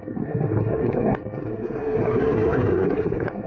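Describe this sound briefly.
Underwater rumble and gurgling of scuba divers' exhaled regulator bubbles, heard through an underwater camera housing, with a few sharp clicks.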